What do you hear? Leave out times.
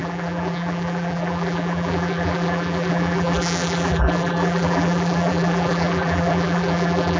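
Panasonic microwave oven running: a steady mains hum from its high-voltage transformer with fan noise.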